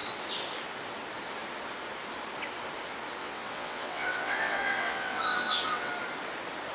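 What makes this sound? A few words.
dove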